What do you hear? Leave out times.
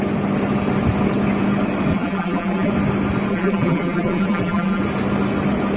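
Aquarium air pump humming steadily with a strong even drone, over a constant hiss of air and water from the air-driven filter.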